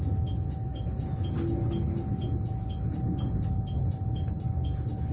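JR West 103 series electric commuter train heard from its cab: a steady low rumble with an even hum, and a faint high tick repeating about twice a second.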